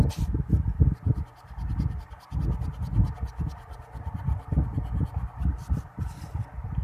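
Rapid, scratchy drawing strokes on paper, close to the microphone, with a brief pause about one and a half seconds in before the strokes resume.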